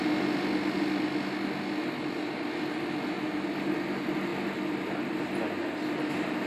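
Steady drone of a commercial kitchen's ventilation: an even hiss with a constant low two-tone hum.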